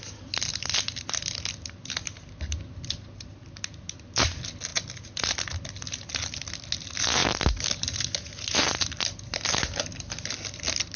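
Foil wrapper of an NBA Hoops trading card pack crinkling and being torn open by hand, in a series of short crackling rips, loudest about seven seconds in, with a sharp snap about four seconds in.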